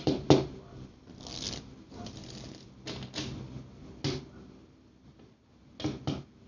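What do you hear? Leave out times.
Tarot deck being shuffled by hand, a long run of short, irregular card slaps and swishes as the cards are cut and slid through the hands.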